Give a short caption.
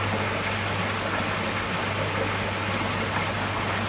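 Water bubbling and trickling steadily in an aerated fish tub, over a steady low hum.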